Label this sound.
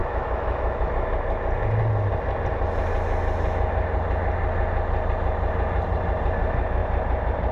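polishing tool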